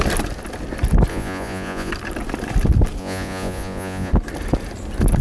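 Mountain bike riding fast down a dirt singletrack: a steady rush of wind on the microphone and tyres on dirt, with sharp knocks and rattles of the bike over bumps, about a second in, around three seconds and in a cluster near the end.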